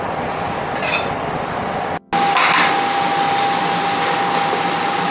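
Lidded lacquered soup bowl set down on a wooden tray: two sharp knocks about halfway through, over a steady hum. Before that, faint clinks of utensils at the cooking counter.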